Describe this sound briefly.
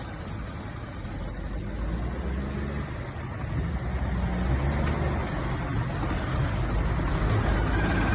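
Road traffic heard from a motorcycle.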